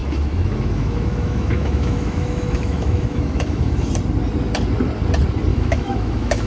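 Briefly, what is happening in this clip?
Heavy diesel machinery running with a steady low rumble and a steady whine.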